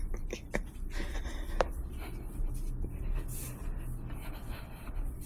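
Ozium aerosol air sanitizer sprayed in short hissing bursts, two clear ones in the second half, with light clicks and handling noise in between.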